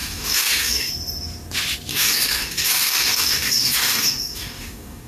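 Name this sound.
bell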